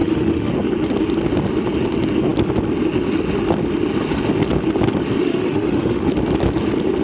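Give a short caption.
Steady wind rush on the microphone with the rumble of a mountain bike rolling over a dirt and gravel track, and light clicks here and there.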